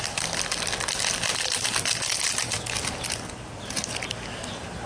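Plastic pancit canton instant-noodle packet crinkling and crackling as it is handled and opened: a quick run of sharp crackles for about three seconds, then fainter rustling.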